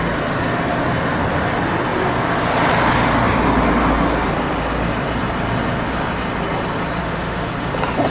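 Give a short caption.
Road traffic on a city street: vehicles pass one after another, the noise swelling and fading as each goes by.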